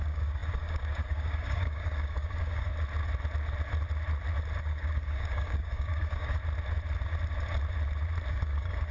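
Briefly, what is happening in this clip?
Steady rush of wind buffeting the microphone of a handlebar-mounted camera on a road bike descending at high speed. The deep, loud rumble runs on without a break.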